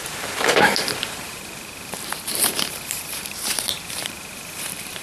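Gloved hands handling a cardboard box of SPAX screws and picking out a screw: rustling and crinkling of the gloves and box, with a few short sharp clicks of the metal screws, one about half a second in and another about three and a half seconds in.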